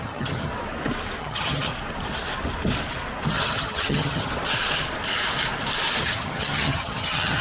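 Footsteps crunching through dry fallen leaves on a footbridge, about two steps a second, getting louder as the walker comes closer, with a few low thumps partway through.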